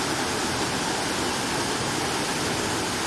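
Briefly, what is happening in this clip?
Mountain river cascading over boulders.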